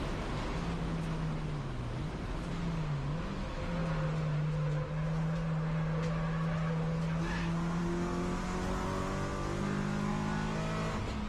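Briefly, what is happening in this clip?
Honda K24 four-cylinder engine of an Accord Euro race car heard from inside the cabin, running hard at high revs at racing pace. Its pitch holds mostly steady.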